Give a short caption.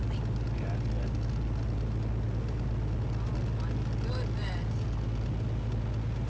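Steady low drone of a semi truck's engine and road noise, heard from inside the cab at highway speed.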